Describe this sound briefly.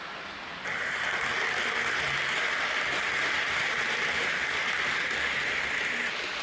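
Model trains running on a layout: a steady rushing noise of wheels on rails and motor.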